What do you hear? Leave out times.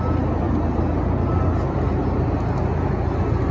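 Manitou M50.4 rough-terrain forklift's diesel engine running.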